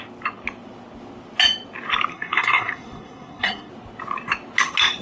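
Cooked clams picked up by hand and set into ceramic bowls: clam shells clinking against the china and against each other. It is a scatter of sharp clinks with short rattles of shells between them, and the loudest pair of clinks comes near the end.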